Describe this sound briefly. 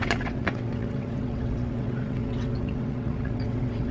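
Kitchen handling sounds.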